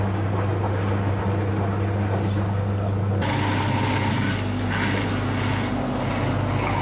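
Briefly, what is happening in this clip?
Portable dishwasher running: a steady pump hum with water sloshing inside during the wash.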